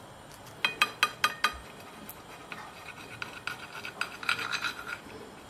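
Table knife sawing through crispy toast on a ceramic plate: a quick run of about six sharp clicks half a second in, then rasping strokes with the plate ringing faintly, and one sharp click near the end.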